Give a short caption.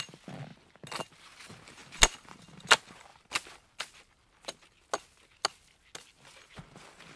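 Hatchet chopping the boughs off a felled spruce trunk.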